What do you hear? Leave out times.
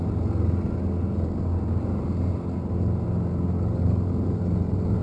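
Small boat's motor running with a steady drone.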